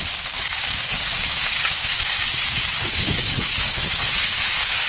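Meat frying in a hot sadj, a steel wok-like pan over a campfire, with a steady sizzle.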